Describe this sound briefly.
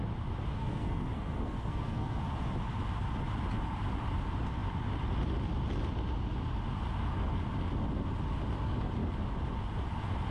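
Wind noise on a GoPro microphone carried on a road bicycle at racing speed: a steady, loud rush of air, with a thin steady tone just under 1 kHz running through it.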